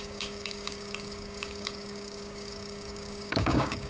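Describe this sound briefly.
A string of light, irregular clicks and taps.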